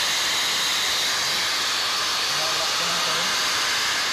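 Bosch GSB 20-2 RE corded impact drill running steadily at full speed with its trigger locked on, a loud whirring that tests the reassembled switch and lock. Near the end it starts to spin down.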